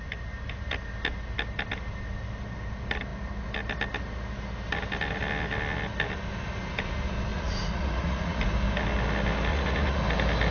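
Hi-rail dump truck approaching along railroad track: a low engine rumble growing steadily louder, with irregular sharp clicks throughout.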